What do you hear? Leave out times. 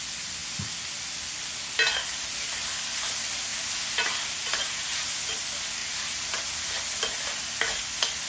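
Chopped onion frying with spices in sesame oil for a tempering (thalippu): a steady sizzle, stirred in the pan, with irregular clicks throughout.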